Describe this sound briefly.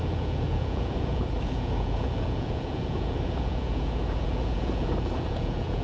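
Jeep engine running steadily on an off-road trail, a continuous deep rumble that holds the same pace throughout.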